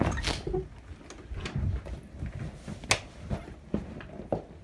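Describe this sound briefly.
Scattered knocks, clicks and rustles of someone walking through carpeted rooms while holding a phone camera: handling noise and footsteps.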